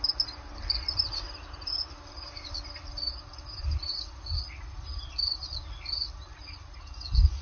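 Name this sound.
cricket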